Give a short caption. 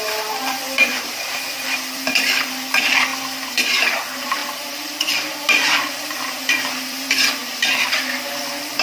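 A metal spatula scrapes and knocks irregularly against a wok as diced potatoes are stirred while they fry in hot oil, with the oil sizzling underneath.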